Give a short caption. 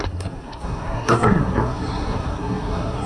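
Scattered clicks and knocks of hard plastic roof-rail covers and fasteners being handled and set down on a car roof.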